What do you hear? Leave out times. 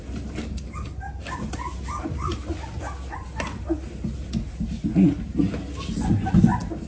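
Four-week-old Australian Labradoodle puppies whimpering in a run of short, high squeaks, with scattered clicks and rustling as they move over newspaper around a metal feeding dish.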